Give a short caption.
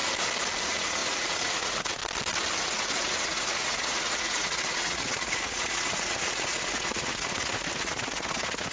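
Steady, loud din of a helicopter's engine and rotor heard from aboard the filming aircraft.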